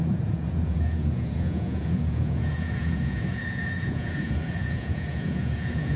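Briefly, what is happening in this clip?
Siemens S70 light rail train running, heard from on board: a steady rumble of wheels on the track.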